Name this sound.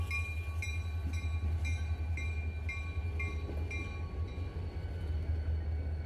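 train horn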